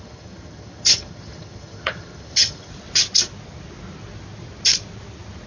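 A hobby servo clicking in short, sharp twitches, about seven at uneven intervals, as the homemade Arduino turntable rig is powered up for its first test.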